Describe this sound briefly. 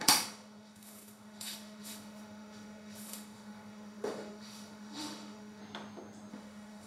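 Scattered clicks and knocks from handling a benchtop microcentrifuge as tubes of lysate are loaded into it and the lid is closed.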